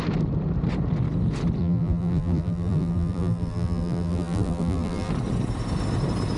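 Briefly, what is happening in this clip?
Ducati DesertX's 937 cc L-twin engine running on a gravel track, a steady low drone.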